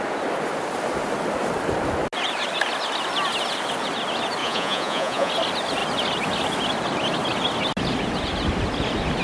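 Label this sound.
chicks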